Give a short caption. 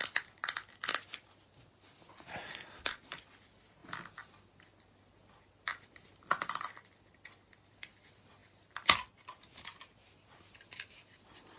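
Small plastic parts of a correction tape roller being handled and fiddled with: scattered clicks, scrapes and rustles.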